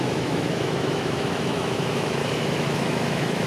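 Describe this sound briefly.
Steady road traffic noise: vehicle engines running, a continuous hum with a wash of road noise.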